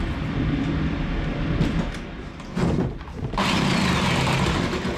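Jigsaw with a fine-tooth metal-cutting blade making a cross-grain cut in thin plywood. It runs steadily at first, cuts louder for about two seconds past the middle with a falling whine, then eases off near the end.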